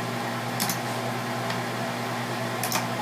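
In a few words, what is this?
computer clicks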